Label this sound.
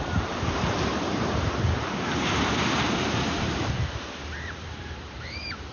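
ocean waves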